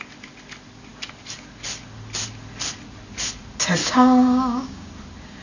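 Short hissing puffs from a pump spray bottle of homemade spray paint, about five in a little over two seconds, then a woman briefly hums a steady note.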